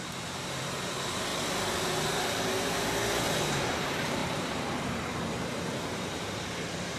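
A car driving past, its engine and tyre noise growing louder to a peak about three seconds in, then slowly fading away.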